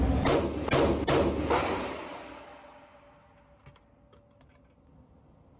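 Indoor-range target carrier motor running and fading away as it runs the paper target back downrange, with three sharp knocks in the first second and a half. A few faint ticks follow around four to five seconds in.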